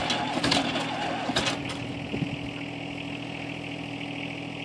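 Zetor Crystal 8045's four-cylinder diesel engine running just after a cold start, its block heater broken. Sharp knocking clatter over the first two seconds, then it settles into a steadier idle.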